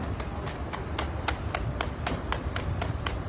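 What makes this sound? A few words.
clicks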